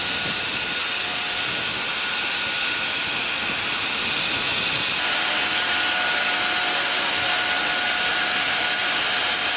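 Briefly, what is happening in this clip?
Jet aircraft turbine running steadily, a constant high whine over a rushing noise.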